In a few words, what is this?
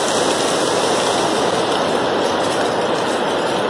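rain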